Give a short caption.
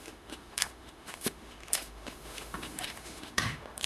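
Close-miked chewing of a mouthful of bread.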